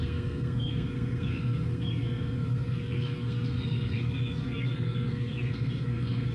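Several birds chirping and calling in short, repeated notes throughout, over a steady low hum.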